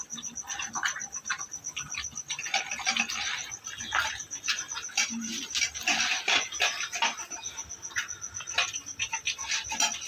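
A dog eating from a stainless steel bowl: irregular soft smacking and chewing sounds, with its muzzle now and then knocking against the metal bowl, the loudest knocks about six and nine and a half seconds in.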